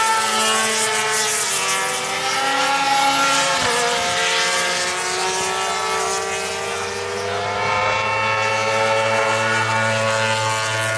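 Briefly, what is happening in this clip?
Engines of several MotoGP racing motorcycles running at high revs on the circuit, their overlapping pitches sliding up and down as the bikes change gear and pass.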